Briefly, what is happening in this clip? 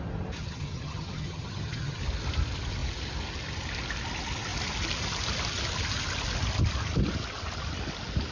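Wind chimes hanging in a tree tinkling faintly over a steady rushing background.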